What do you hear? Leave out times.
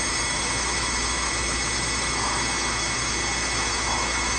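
Steady electrical hum and buzz, with many faint unchanging tones over a light hiss.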